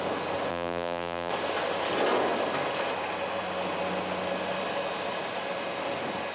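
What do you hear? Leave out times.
Large CAT hydraulic excavator's diesel engine running steadily under load while it digs and loads blasted rock. Rock grinds and clatters against the steel bucket in several bursts.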